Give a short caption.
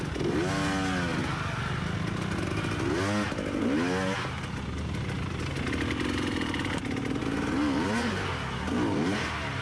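Off-road trail motorcycle engine running hard, revving up and down over and over.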